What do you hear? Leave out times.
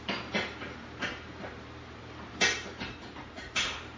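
A run of about six sharp metallic clanks and knocks from steel gym equipment being handled and shifted.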